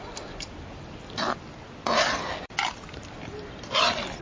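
Metal ladle scooping meat stew from a cast-iron pot and tipping it into a steel bowl: a run of wet scrapes and metal clinks, the sharpest clink about two and a half seconds in.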